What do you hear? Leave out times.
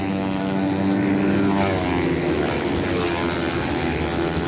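Several underbone racing motorcycles running hard past the trackside, their engines' pitch repeatedly rising and dropping as the riders accelerate, change gear and back off for the corner, with more than one bike audible at a time.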